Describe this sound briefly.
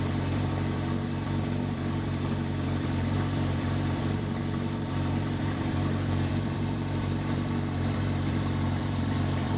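McLaren 720S Mansory's twin-turbo V8 idling steadily through its exhaust.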